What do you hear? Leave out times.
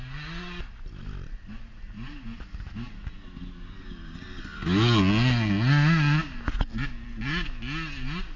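Dirt bike engine revving on a trail ride.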